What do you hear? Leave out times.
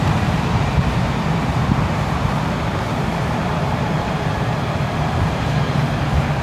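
Boeing 757-200's twin jet engines running in reverse thrust on the landing rollout.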